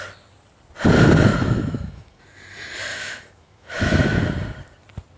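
A woman taking slow, deep breaths in and out, about two full breath cycles. Two loud breaths of about a second each alternate with fainter ones.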